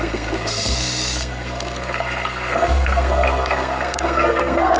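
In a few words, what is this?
scuba bubbles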